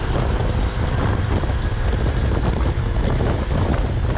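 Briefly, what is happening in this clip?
Wind buffeting a motorcycle-mounted GoPro's microphone as the motorcycle rides at speed, a steady low rumble with the bike's engine and road noise beneath it.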